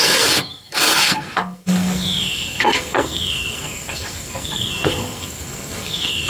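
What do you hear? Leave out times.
Ryobi 18-volt cordless drill with a titanium nitride bit running steadily as it bores a hole through the metal base of an RV stabilizer jack.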